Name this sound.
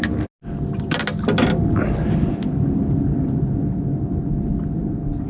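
fishing reel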